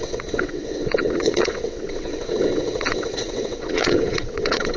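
Running footsteps through dry fallen leaves on a forest floor, a soft thud about every second and a quarter with many small leaf crackles, and one sharp crack about four seconds in.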